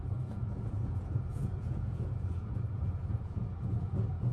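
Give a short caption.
Steady low rumble of a JR Kyushu 883-series Sonic electric limited express running through the crossover points, heard from inside the train, with a few faint clicks of the wheels over the turnout.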